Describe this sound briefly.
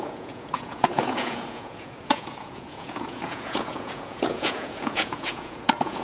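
Tennis play on a clay court: irregular sharp knocks of the ball on rackets and the court, with footsteps on the clay and voices at times.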